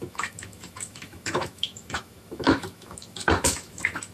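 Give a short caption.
Hands rubbing a soy sauce and oyster sauce marinade into a whole raw chicken: irregular wet squelches and smacks of hands on the slick skin.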